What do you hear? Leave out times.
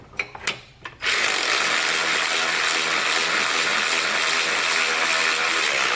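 Cordless power tools running bolts into a motor mount, their motors whining steadily.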